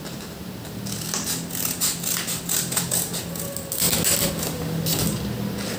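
Scissors cutting through folded paper: a few faint snips, then two louder snips close together about three and a half seconds in.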